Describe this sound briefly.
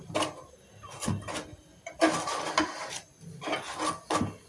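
Metal tongs and a flat spatula tapping, knocking and scraping against a gas stove's burner grate as a roti is turned over the open flame, in short irregular clicks with a few longer scrapes.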